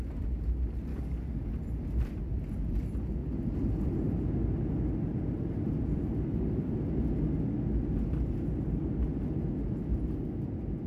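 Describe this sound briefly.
Airliner cabin noise during the landing roll: a loud, steady low rumble of the jet's engines and wheels on the runway.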